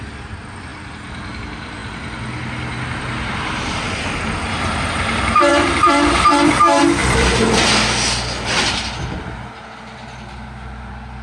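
A semi truck's diesel engine grows louder as it approaches and passes close by, then fades as it drives away. As it draws level about halfway through, it sounds its air horn in four short blasts.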